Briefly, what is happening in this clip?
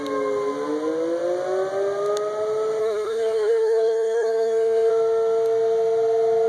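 Outdoor tornado warning siren winding up to a steady wail.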